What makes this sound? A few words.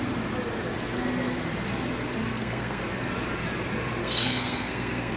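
ambience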